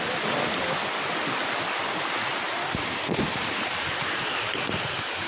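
Shallow forest stream running over stones, a steady rushing hiss. A few sharp clicks and knocks come in the second half, the loudest about three seconds in.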